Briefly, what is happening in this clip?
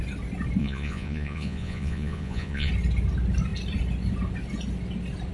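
Harbour water lapping and splashing against the shore in small irregular splashes, over a steady low rumble.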